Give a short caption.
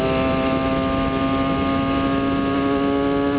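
Kawasaki ZX-6R's inline-four engine running at highway speed, its pitch climbing slowly as the bike gains speed, over a steady rush of wind on the camera.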